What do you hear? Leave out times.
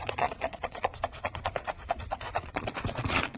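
Rapid scratching and rasping of a blade cutting and prying apart a Nike Kobe 6 sneaker's upper and sole.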